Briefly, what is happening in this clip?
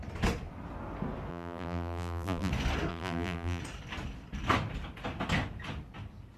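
A front door and its metal mesh security screen door being opened and shut: a string of latch clicks, knocks and rattles.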